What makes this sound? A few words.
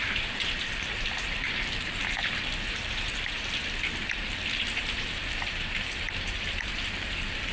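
rain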